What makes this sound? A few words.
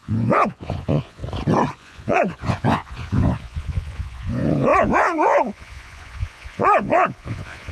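dog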